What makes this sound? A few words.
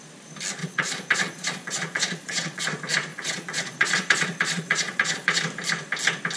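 ratchet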